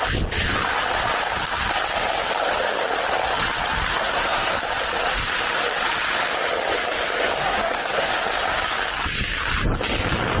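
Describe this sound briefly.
Heavy rain pouring onto open water, a steady dense hiss of downpour.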